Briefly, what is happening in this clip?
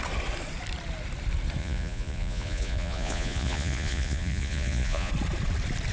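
Shallow seawater lapping and gurgling over a seaweed-covered reef flat, with wind rumbling on the microphone.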